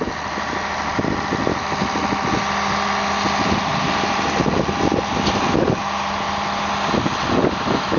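Diesel engine of a crawler dozer running steadily as it pushes dirt and brush, with wind buffeting the microphone in gusts.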